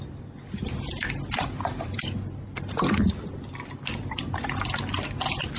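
Clear glitter slime being pressed flat and poked by fingertips: irregular wet crackles and small pops, with a sharp click at the very start.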